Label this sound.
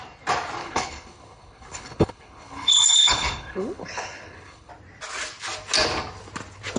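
chop saw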